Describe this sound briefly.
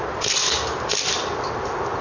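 Tokyo Marui MEU 1911 gas blowback airsoft pistol with a full metal kit, fired semi-auto on propane.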